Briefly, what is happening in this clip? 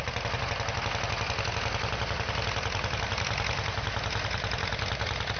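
Hanomag R27 tractor's diesel engine running steadily under load, a rapid, even knocking beat, as it pulls a cultivator through the soil.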